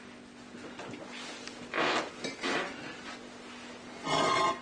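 Fireclay (chamotte) slab being slid off a shelf stacked with refractory bricks: ceramic scraping and clinking, once about two seconds in and again, louder, near the end, over a faint steady hum.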